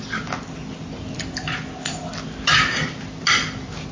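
Metal cutlery clinking and scraping against a ceramic plate, with two sharper clinks about two-thirds of the way through.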